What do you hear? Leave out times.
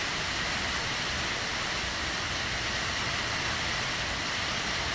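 Heavy rain falling steadily, an even hiss with no breaks or thunderclaps.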